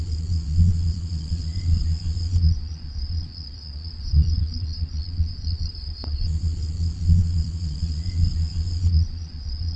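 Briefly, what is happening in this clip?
Insects chirping in a steady, high, rapidly pulsing trill over a low rumble.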